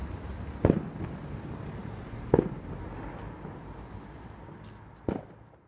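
Fireworks going off: three sharp bangs, about a second in, about two and a half seconds in and near the end, over a steady outdoor hiss.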